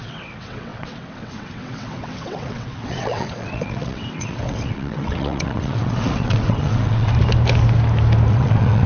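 A motor vehicle's engine hum, low and steady, growing gradually louder through the second half as the vehicle approaches.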